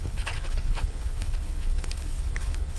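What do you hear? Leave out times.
Copic alcohol marker tip dabbing and scratching on paper: faint, irregular little taps and short strokes as dots and zigzags are drawn.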